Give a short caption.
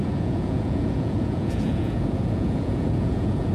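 Airliner cabin noise.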